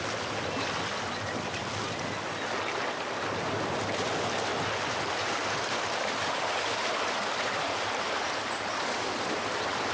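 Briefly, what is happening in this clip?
Sea surf washing and breaking against shoreline rocks.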